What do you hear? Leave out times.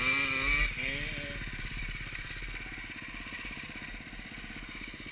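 Husqvarna 250 TC motocross bike's engine after a crash.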